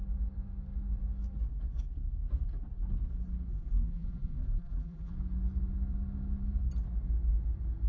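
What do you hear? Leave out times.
Car driving at low speed: a steady low rumble of engine and tyres on the road.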